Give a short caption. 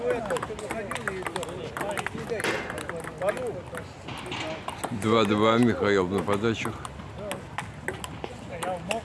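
Table tennis rally: the ball clicking off paddles and the table in quick, irregular succession.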